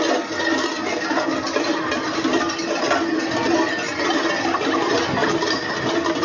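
Many large Perchten cowbells clanging together in a dense, unbroken jangle, with a steady ringing tone over it.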